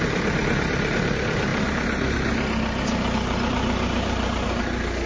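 An engine running steadily, holding an even pitch, with one faint click about two and a half seconds in.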